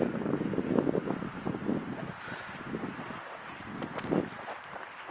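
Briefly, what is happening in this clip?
Outdoor wind gusting over the camera microphone, an uneven rushing noise that rises and falls, with a few sharp clicks.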